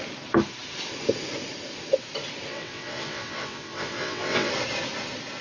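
A metal drawing compass being handled and set on paper. There is one sharp click a little under half a second in and a few small ticks, then a run of faint scratchy ticking over the second half.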